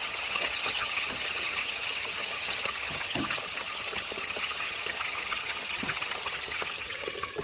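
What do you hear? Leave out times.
Chicken drumsticks frying in hot oil, a steady sizzle with small pops.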